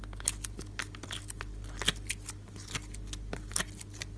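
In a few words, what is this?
slime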